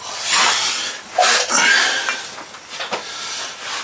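Rustling and light knocks of forged conrods being packed back into their box among foam packing beans, with a sharp click about one and a half seconds in.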